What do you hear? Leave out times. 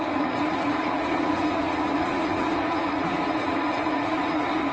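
Metal lathe running at a steady speed, spinning a buffing wheel in its chuck while a small phosphor bronze bearing half is held against the wheel and polished.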